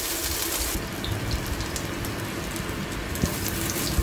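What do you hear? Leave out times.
A pot of soup bubbling at the boil with a low steady rumble.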